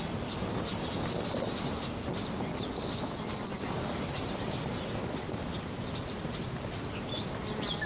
A little impression of the nature sounds in Grenzdorf, a little village next to the polish-german border. Birds, insects, the wind just doin their thing in this peaceful landscape, far away from the hectics and the chaos of this world...
Mecklenburg-Vorpommern, Deutschland, 13 June 2020